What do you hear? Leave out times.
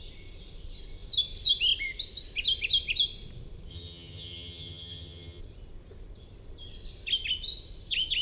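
European pied flycatcher singing.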